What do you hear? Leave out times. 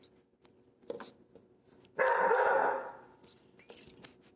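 A chocolate Labrador puppy barking in several bursts, mixed with about four short hisses of a non-stick cooking spray can, the sound that frightens the puppy.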